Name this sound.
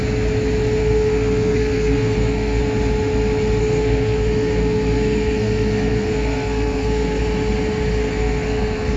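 machine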